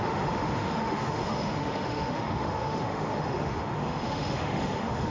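Bloodhound SSC's Rolls-Royce EJ200 jet engine running as the car moves down the runway: a steady rushing jet noise with a constant high whine.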